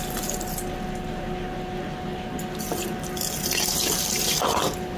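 Liquor poured from a glass bottle through a plastic funnel into a glass mason jar of dried herbs. The pour starts about three and a half seconds in, briefly gets louder just before it stops, and ends about a second and a half later.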